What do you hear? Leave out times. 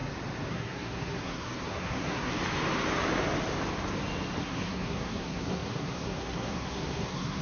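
Light road traffic: motor vehicles passing one at a time, each a swell of engine and tyre noise, about five passes.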